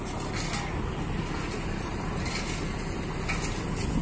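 Steady low drone of a cantrang fishing boat's diesel engine running while the boat is brought in to berth, with a short thump near the end.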